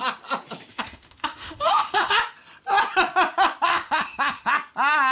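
Hearty laughter at the table: a run of quick 'ha' pulses, about five a second, ending about five seconds in with a long drawn-out vocal note.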